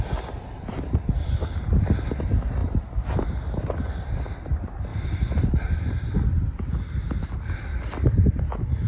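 Footsteps crunching through packed snow at a walking pace.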